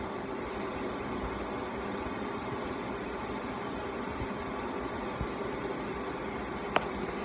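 Steady background hiss and faint hum of room tone, with one short click about six and a half seconds in.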